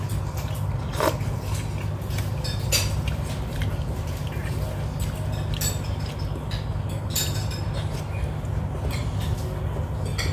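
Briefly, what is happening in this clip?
Scattered light clicks of a plastic spoon against a ceramic bowl while someone eats, over a steady low hum.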